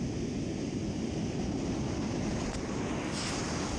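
Surf breaking and washing up the beach, with wind rumbling on the microphone. A single short click sounds a little past halfway.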